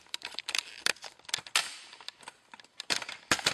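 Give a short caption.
Handling noise.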